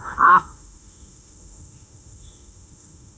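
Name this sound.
crow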